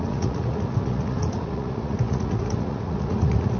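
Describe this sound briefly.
Brass spinning top spinning on a clear ridged base: a faint steady hum with scattered light, irregular ticks.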